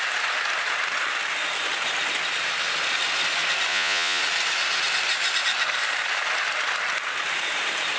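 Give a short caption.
Plarail battery toy train, its motor swapped for a Tamiya Ultra-Dash motor, running on plastic track.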